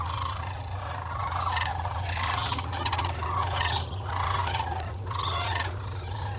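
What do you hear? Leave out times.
A large flock of sandhill cranes calling, a dense chorus of many overlapping calls with no pause.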